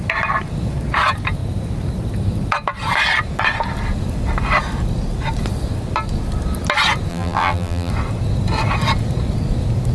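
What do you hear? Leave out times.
A wooden spoon scooping salmon roe out of an aluminium tin and spooning it onto rice in a pot: repeated short, wet scraping scoops with a few sharp clicks of the spoon against the tin. A steady low rumble runs underneath.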